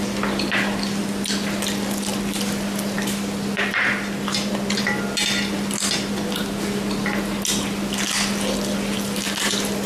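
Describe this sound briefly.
Close-up eating sounds: wet lip smacks, sucking and chewing on a piece of chicken curry, with fingers working rice against a steel plate.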